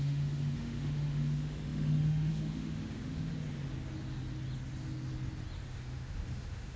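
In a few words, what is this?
vehicle engine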